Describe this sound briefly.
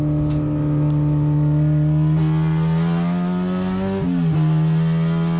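K24-swapped Acura Integra's four-cylinder engine running hard at high revs, heard from inside the cabin. Its pitch stays fairly level with a few brief dips and rises.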